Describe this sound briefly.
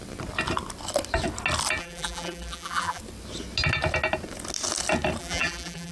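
Close-miked chewing and crunching of pan-fried pelmeni dumplings: irregular wet clicks and crunches.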